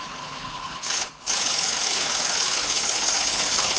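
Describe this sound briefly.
Air impact wrench running on the motorcycle's fasteners.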